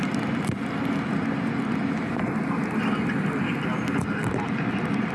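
A steady engine hum, like a large vehicle idling, with faint voices under it and a few sharp knocks: one about half a second in and three close together past the middle.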